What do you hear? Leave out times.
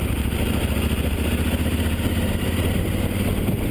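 Yamaha XT1200Z Super Ténéré's parallel-twin engine running as the motorcycle is ridden, mixed with steady rushing wind on the rider-mounted camera's microphone.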